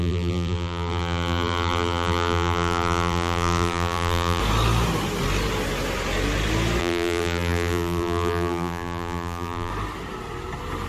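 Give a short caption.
Kubota M6040SU tractor's diesel engine running steadily while the tractor works a muddy field.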